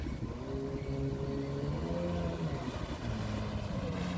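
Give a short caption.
Jet ski engine running as the craft approaches, growing louder.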